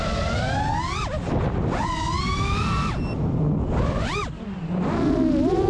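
FPV drone's brushless motors whining, the pitch climbing and then dropping sharply several times as the throttle is punched and cut through flips and dives. Wind buffets the microphone with a steady low rumble underneath.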